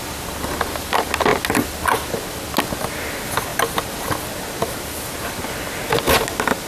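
Handling noise of a camera mount being swivelled and adjusted close to the microphone: irregular clicks and knocks, a cluster of them about a second in, a single sharper knock near three seconds, and another cluster after six seconds.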